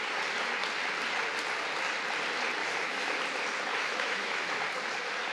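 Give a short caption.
Large audience applauding.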